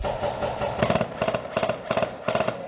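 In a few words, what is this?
airsoft gun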